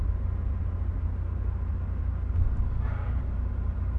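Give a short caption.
Steady low background rumble with a faint steady hum above it, swelling slightly a few times.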